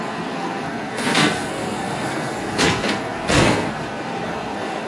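Sliding passenger doors of a JR West 207-series commuter train opening at a station stop: three sharp noises, one about a second in and two more close together about three seconds in, over a steady background hum.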